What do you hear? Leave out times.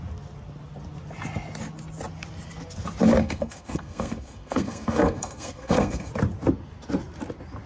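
Plastic air box and intake duct being handled and worked loose by hand.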